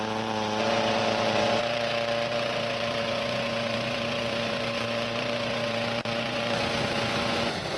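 Small petrol engine of a hot-air balloon inflator fan running steadily at speed, blowing air into the envelope for cold inflation. Its hum shifts in pitch about one second and again about one and a half seconds in.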